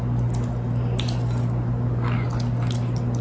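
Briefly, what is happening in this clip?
Hands squeezing and kneading wet, runny edible slime in a glass bowl, giving scattered soft squelches and sticky clicks. A steady low hum runs underneath.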